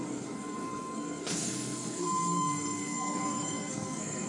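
Automatic tunnel car wash machinery running, heard through a window: a steady mechanical hum with a thin high whine, and a sudden hiss about one and a half seconds in.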